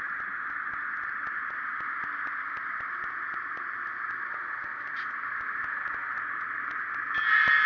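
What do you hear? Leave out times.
On30 model train running along the track, heard close up from a camera riding on it: a steady hiss.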